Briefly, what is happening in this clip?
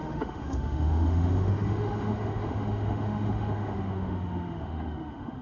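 Caterpillar D6R XL bulldozer's diesel engine working under load.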